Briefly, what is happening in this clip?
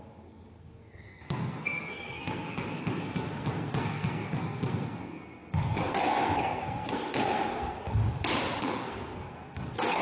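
Squash rally.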